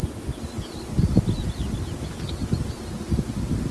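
Wind buffeting the microphone outdoors, a low, gusty rumble that rises and falls, with a few faint, brief bird chirps high above it.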